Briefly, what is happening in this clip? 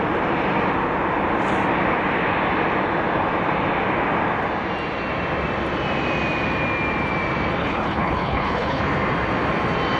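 Jet airliner engines running with a steady rushing noise.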